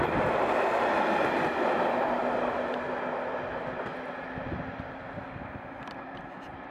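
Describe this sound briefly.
PKP Intercity EU07 electric locomotive hauling a TLK passenger train through a station: it approaches with a rising rumble of wheels on rail and a faint hum.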